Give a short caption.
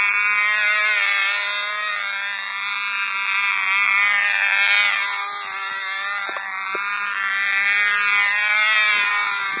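Vintage Cox model airplane's tiny two-stroke glow engine running flat out with a high-pitched buzz. Its pitch and loudness rise and fall over and over as the control-line plane circles past.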